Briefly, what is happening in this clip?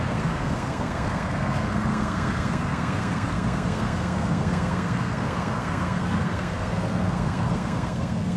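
Boat engines running on the water with a steady low drone, and wind buffeting the microphone.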